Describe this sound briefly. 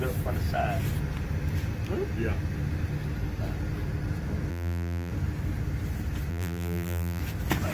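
Vehicle engine idling: a steady low hum, with a few scattered knocks from handling.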